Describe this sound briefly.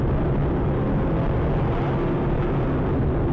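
Subaru Impreza rally car's flat-four engine being driven hard on a special stage, very loud and continuous, its pitch repeatedly climbing and dropping as the car accelerates, lifts and changes gear.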